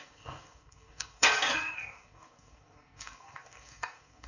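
Metal spatula stirring a wok of simmering coconut-milk fish-head curry: the curry sloshes and the spatula scrapes and knocks against the pan, loudest once about one and a half seconds in.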